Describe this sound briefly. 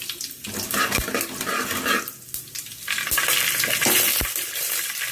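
Mustard and cumin seeds frying in hot oil in an aluminium pot, sizzling and crackling.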